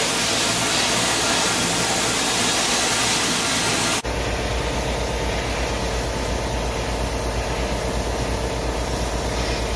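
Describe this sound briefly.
Homemade vapour blaster (wet-blasting cabinet built from an old dishwasher) running.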